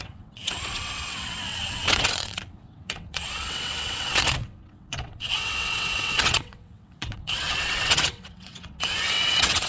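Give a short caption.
Lug nuts being run onto a car wheel: a socket ratchet clicking in short runs.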